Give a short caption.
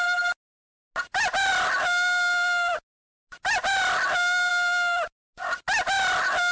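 Rooster crowing over and over: two fainter crows.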